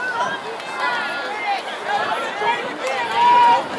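Many overlapping voices shouting and calling out from players and spectators, with no announcer speaking. About three quarters of the way in, one voice holds a loud, long shout.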